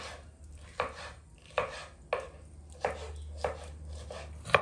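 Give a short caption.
Kitchen knife chopping bell peppers on a wooden cutting board.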